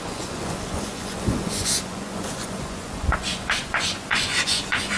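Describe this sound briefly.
Chalk writing on a chalkboard, faint.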